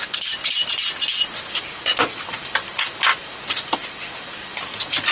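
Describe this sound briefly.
Steel notched trowel scraping and combing thinset mortar, in many short, quick scraping strokes that come in clusters.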